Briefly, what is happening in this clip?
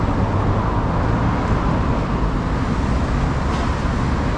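Steady city road traffic: motor vehicles passing, their engines and tyres making a continuous rumble that swells and fades as vehicles go by.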